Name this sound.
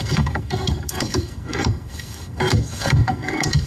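car part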